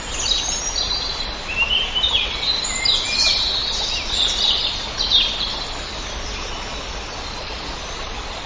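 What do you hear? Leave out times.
Songbirds chirping and calling, with short high notes scattered all through, over a steady background hiss.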